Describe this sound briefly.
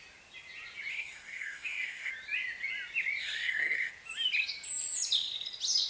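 Wild birds chirping and singing in bursts of quick, high notes.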